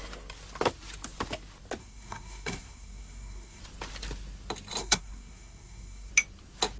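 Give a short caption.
Bowls and serving utensils clinking and knocking now and then as a bowl of rice is dished up and soup is poured over it, over a steady low hum.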